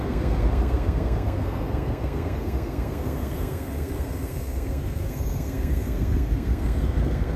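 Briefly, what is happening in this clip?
Autorack freight cars rolling past at track side: steel wheels running on rail in a steady, continuous noise.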